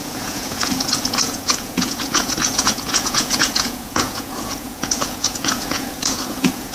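Plastic spoon stirring fluffy slime in a plastic cup as added borax water thickens it into sticky lumps: faint, irregular wet clicks and squelches.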